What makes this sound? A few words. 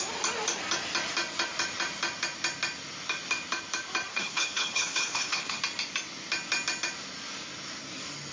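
hammer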